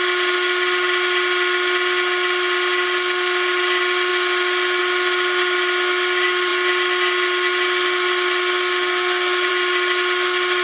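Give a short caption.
Metal lathe running, its carbide tool cutting a tightly clamped stack of soda-can aluminum squares down into thin shim washers: a steady high whine.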